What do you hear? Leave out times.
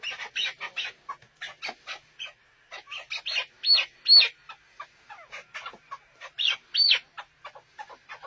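Chukar partridges calling.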